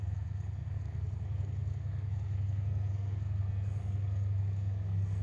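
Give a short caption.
Class W3 diesel locomotive approaching, its engine a steady low drone that grows slowly louder.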